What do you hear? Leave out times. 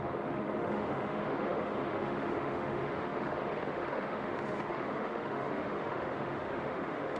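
Helicopter running steadily: a constant engine and rotor noise with a steady low hum underneath, unchanging in level.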